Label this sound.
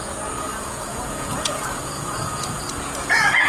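rooster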